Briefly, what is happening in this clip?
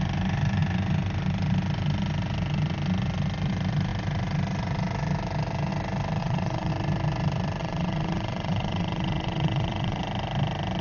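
A continuous rapid mechanical buzzing rattle, heavy and low.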